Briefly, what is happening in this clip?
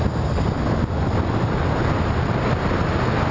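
Motorcycle running at a steady cruise, its engine under heavy wind noise on the microphone.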